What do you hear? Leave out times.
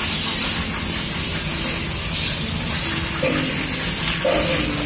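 Kittens play-fighting.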